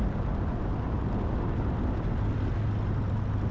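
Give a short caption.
A 1968 VW Baja Bug's air-cooled flat-four engine running while the car is driven. Its note climbs gradually as the revs rise.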